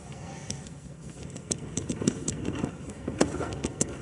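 Car cabin noise while driving slowly over a snow-packed, icy road: a steady low rumble with irregular ticks and crunches from the tyres on packed snow and ice, getting busier about two seconds in.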